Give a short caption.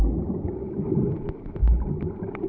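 Muffled underwater sloshing with a couple of low thumps.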